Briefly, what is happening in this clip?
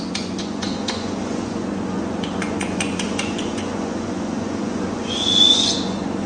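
A kitten playing on a tiled floor.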